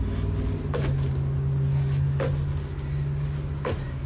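Feet landing on a wooden deck during small exercise hops: three evenly spaced thuds about a second and a half apart, over a steady low hum.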